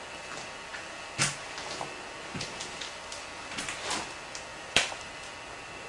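A few scattered knocks and gritty scuffs, the loudest about one and a half seconds in and again about five seconds in, over a faint steady hiss: footsteps and camera-handling noise of someone walking across a tile floor strewn with demolition grit.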